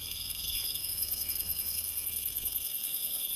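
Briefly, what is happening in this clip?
Night insects such as crickets chirping in steady repeating high trills.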